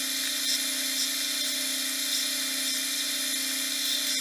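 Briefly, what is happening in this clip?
Bench belt sander running steadily while oak domino blanks are worked at it: a loud, even motor hum with a hissing belt.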